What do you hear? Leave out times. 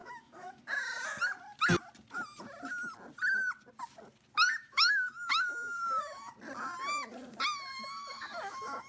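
A litter of young puppies whimpering, yipping and growling as they play-fight, many short high squeals overlapping one another.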